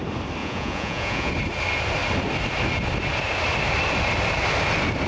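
Tokaido Shinkansen high-speed train passing close by at speed: a steady rushing roar of air and wheels, with a high whine that comes in about a second in. It grows louder toward the end.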